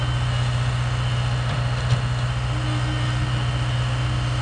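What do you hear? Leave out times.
Diesel engines of tracked excavators running steadily under load, a constant low drone.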